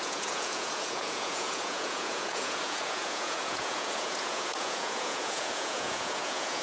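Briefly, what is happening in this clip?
Steady rush of a flowing river current.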